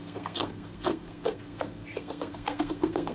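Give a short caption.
Hands squeezing and kneading a soft, fluffy green dough in a plastic bowl, giving a dense run of irregular crackles, pops and squishes.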